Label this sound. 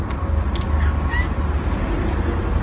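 cat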